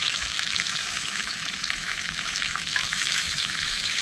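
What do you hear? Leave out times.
Breakfast food frying in a pan: a steady sizzling hiss, dense with fine crackles, that runs on without a break.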